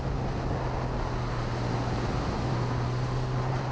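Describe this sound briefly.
Sport motorcycle's engine running at a steady cruise, its pitch shifting a little up and down with the throttle, under a heavy rush of wind noise over the microphone.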